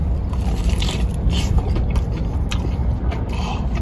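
Close-up biting and chewing of crispy Popeyes fried chicken: irregular crunches of the breading as the mouthful is worked, over a steady low hum.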